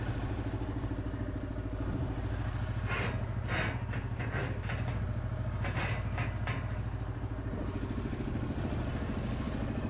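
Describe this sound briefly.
Quad ATV engine idling steadily.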